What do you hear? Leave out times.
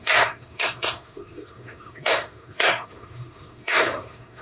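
Metal spoon scraping and knocking against an aluminium pan while stirring a thick tomato sauce: about nine irregular strokes, some short clinks and some longer scrapes.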